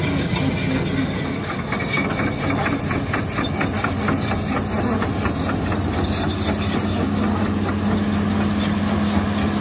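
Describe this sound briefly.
Hitachi Zaxis 200 hydraulic crawler excavator's diesel engine running close by, with a dense metallic clatter.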